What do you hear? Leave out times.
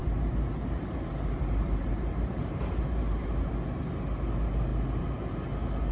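Metro railcar pulling out of a station: a steady rumble of the running train inside the car.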